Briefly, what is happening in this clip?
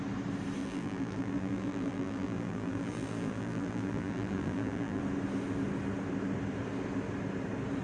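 Steady low drone of a ship's running machinery, holding two low tones.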